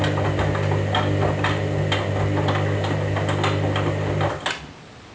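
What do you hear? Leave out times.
Candy Grand'O Vita washing machine's drum motor running with a steady hum as it turns the wet load during the wash, with scattered light clicks from the tumbling drum.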